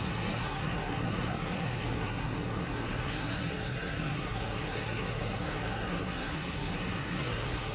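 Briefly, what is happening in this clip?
Off-road vehicle engine running steadily.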